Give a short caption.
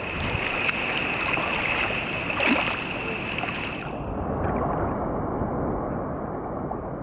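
Rough sea surf and churning water, a steady rushing noise.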